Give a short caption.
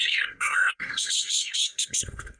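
Budgerigars chattering and warbling.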